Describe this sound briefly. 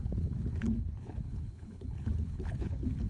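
Jet ski on open water: a low, uneven rumble with wind on the microphone, and a few light knocks and splashes of water against the hull.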